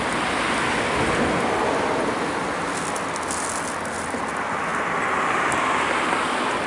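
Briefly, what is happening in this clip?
Steady seafront ambience.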